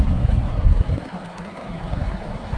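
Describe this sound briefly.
Shallow stream running and trickling over rocks in a steady wash.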